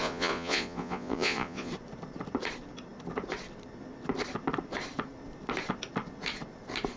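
Utensil clicks and taps against a ceramic bowl and a wooden cutting board as a bowl of oatmeal with strawberries is made: scattered sharp clicks, about two a second.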